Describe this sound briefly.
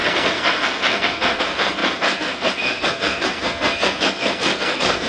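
Coal-fired narrow-gauge 2-8-2 steam locomotive starting away with its train, its exhaust chuffs quickening as it picks up speed.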